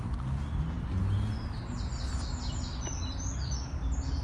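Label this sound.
bird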